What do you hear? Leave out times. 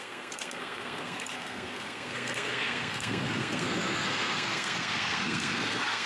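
Bombardier Dash 8 Q400 airliner's twin turboprop engines and propellers on landing approach, growing steadily louder as it comes in low over the runway.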